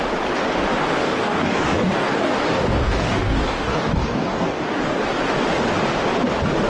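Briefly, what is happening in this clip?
River rapids rushing steadily around a kayak, with occasional low thumps of wind buffeting the microphone.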